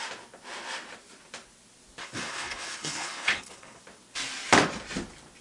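Shelf boards being slid into a bookcase and set in place: rubbing scrapes of board against the cabinet and a few wooden knocks, the loudest about four and a half seconds in.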